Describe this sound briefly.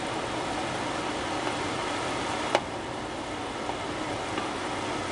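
Broth with beef tips at a hard rolling boil in a pan: a steady bubbling rush.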